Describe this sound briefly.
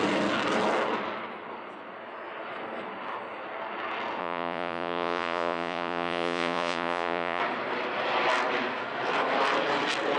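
Sukhoi Su-35S fighter's twin AL-41F1S turbofan jet engines roaring as it manoeuvres overhead.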